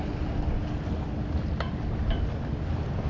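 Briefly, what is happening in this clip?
Wind buffeting the microphone over surf washing against the jetty.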